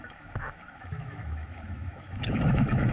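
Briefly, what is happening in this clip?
Scuba diver breathing through a regulator underwater.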